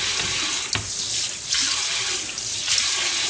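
Kitchen tap running steadily into a stainless steel sink full of dishes, with a sharp knock of dishes being handled about a third of half a second in and a couple of lighter knocks later.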